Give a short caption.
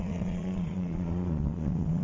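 Engines of pickup trucks racing around a dirt oval, a steady loud drone with one held pitch.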